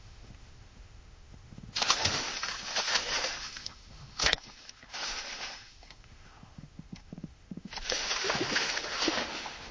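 A hooked redfish (red drum) thrashing at the surface beside the boat, splashing water in three bursts of a second or two each, with one sharp knock about halfway through.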